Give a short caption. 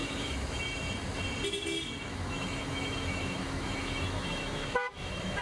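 Car horns honking in a slow-moving vehicle caravan.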